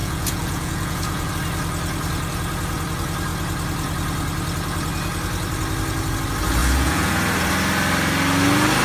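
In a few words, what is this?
car engine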